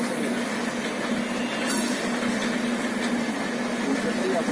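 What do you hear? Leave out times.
Humsafar Express LHB passenger coaches rolling past at departure speed: a steady rumble of wheels on rail, with a few sharp clicks as wheels cross rail joints.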